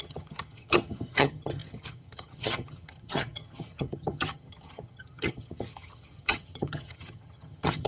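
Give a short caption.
Hands squishing and kneading slime.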